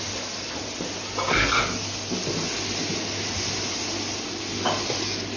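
Mutton and freshly added tomato paste sizzling in hot oil in a metal pot while a wooden spoon stirs them, with a louder knock of the spoon against the pot about one and a half seconds in.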